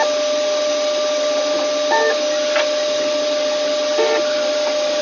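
Kingroon KP3S 3D printer auto bed leveling with a 3D Touch probe: a steady hum under short stepper-motor tones about every two seconds as the head moves and probes the bed points, with one sharp click about three seconds in.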